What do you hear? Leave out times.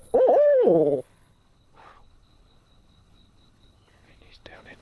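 Barred owl hooting close by.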